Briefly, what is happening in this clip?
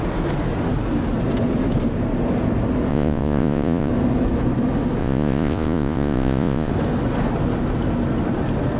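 Car engine and road noise heard from inside the cabin while driving along at speed.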